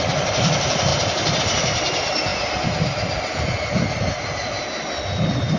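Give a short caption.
De Havilland Canada Dash 8 turboprop engine running on the ground with its propeller turning, a steady loud drone and whine.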